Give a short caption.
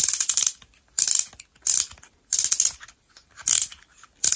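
Plastic toy spin-top launcher being wound by hand.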